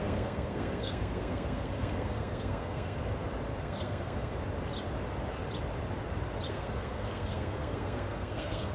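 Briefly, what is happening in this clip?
Autorack freight cars rolling past with a steady rumble of wheels on rail.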